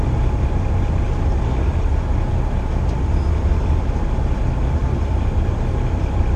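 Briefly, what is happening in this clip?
Semi truck's diesel engine running with a steady low rumble, heard inside the cab as the truck moves along.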